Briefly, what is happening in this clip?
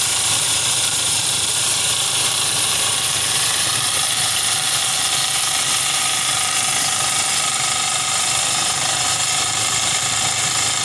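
Portable rice thresher driven by a small red single-cylinder engine, running steadily at full speed while rice stalks are fed into its drum and straw is thrown out.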